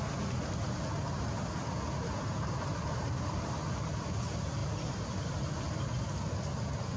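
Steady low rumbling background noise with a hiss on top, even throughout, with no distinct calls or knocks.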